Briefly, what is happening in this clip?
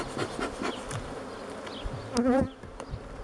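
Honeybees buzzing steadily over an open Langstroth-type hive while wooden frames are worked loose and lifted.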